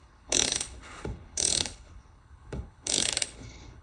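Socket ratchet clicking in three short bursts, a second or so apart, as the handle is swung back between pulls while a nut is being loosened off a bolt.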